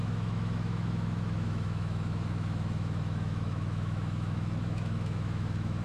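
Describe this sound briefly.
Toro TimeCutter MR 4275 MyRide zero-turn mower running steadily while its blades cut grass.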